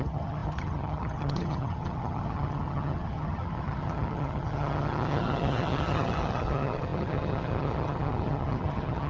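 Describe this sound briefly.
Wind buffeting the microphone of a camera on a moving bicycle, a loud steady rumble, with traffic noise from the road alongside.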